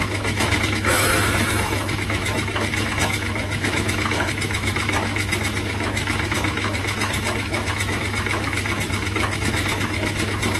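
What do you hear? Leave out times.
Treadle spinning wheel running steadily while plying yarn, the wheel and bobbin turning with a fine ticking rhythm over a steady low hum.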